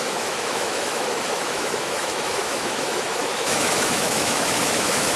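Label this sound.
waterfall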